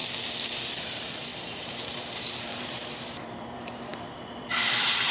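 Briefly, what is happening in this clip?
Ground meat and onions sizzling in a very hot pan, left undisturbed to brown crisp on the bottom.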